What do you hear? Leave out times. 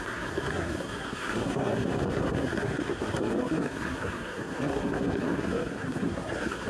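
Electric unicycle rolling along a gravel trail: steady tyre noise on the gravel with wind buffeting the microphone.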